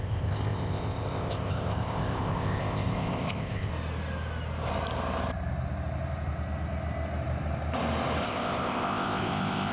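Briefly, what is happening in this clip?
A 1998 Kenworth T800's Detroit Diesel Series 60 12.7-litre inline-six diesel running steadily at idle.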